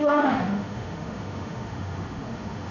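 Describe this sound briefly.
Kitchen faucet running steadily into a stainless steel sink.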